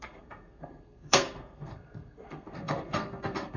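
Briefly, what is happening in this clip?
Sheet-metal clicks, knocks and rattles of a Comfort Zone garage heater and its ceiling mounting bracket as the heater is hung and the bracket's knob is turned by hand.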